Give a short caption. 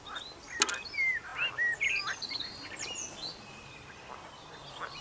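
Small birds calling.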